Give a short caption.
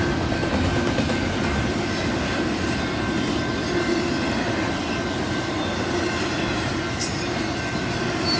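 Union Pacific double-stack intermodal freight cars rolling past: a steady rumble and clatter of steel wheels on rail.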